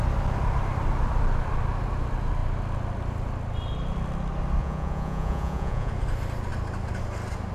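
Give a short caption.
Riding noise from a moving motor vehicle: a heavy low rumble of wind on the microphone over a running engine.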